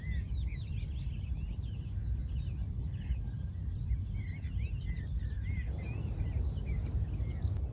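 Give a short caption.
Birds singing, many short rising and falling chirps overlapping, over a steady low rumble.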